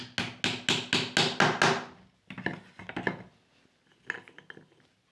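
Wooden mallet tapping lattice bars into their half-lap joints during a dry fit of a wooden lattice window: a quick run of about nine sharp wooden knocks, about four a second, then a few softer knocks and light clicks as the bars seat.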